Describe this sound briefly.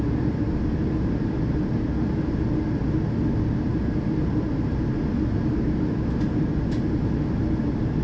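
Steady in-flight cabin noise of a Boeing 777-200ER at a window seat: the even rush of airflow and the drone of its Rolls-Royce Trent turbofans, with a steady low hum running underneath.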